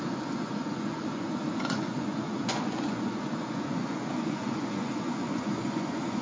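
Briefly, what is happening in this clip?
A steady low hum throughout, with a few clinks and scrapes of a spatula against a stainless-steel saucepan and a glass dish as thick dhal curry is poured out.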